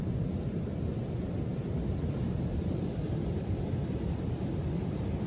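Rough ocean surf breaking offshore and washing up a sandy beach, a steady low rumble of churning water.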